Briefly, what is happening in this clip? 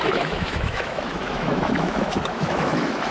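Water splashing and rushing around an inflatable kayak as it is paddled down a river, with wind buffeting the microphone.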